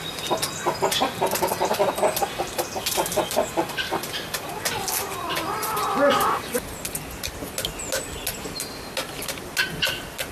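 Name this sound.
chicken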